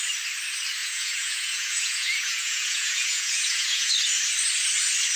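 Dense chattering of a large flock of common starlings gathering to roost, countless calls blending into a steady high hiss that grows slightly louder toward the end.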